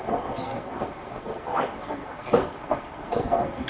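A paintbrush working orange paint in a plastic watercolor paint tray: faint scrubbing with a few light clicks and knocks of the brush against the tray in the second half.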